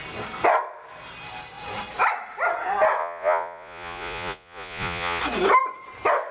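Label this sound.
dog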